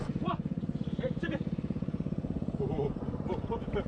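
Engine-driven water pump running steadily with a fast, even chugging beat, pumping seawater out of a tide pit through its suction hose.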